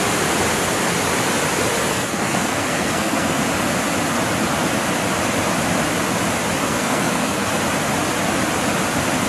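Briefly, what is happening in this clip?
Artificial waterfalls pouring down a rock face and splashing onto a paved walkway: a steady, loud rush of falling water.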